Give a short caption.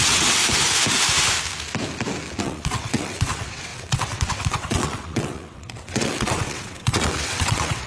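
Fireworks.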